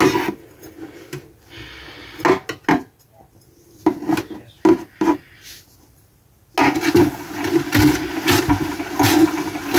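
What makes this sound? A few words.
toy washing machine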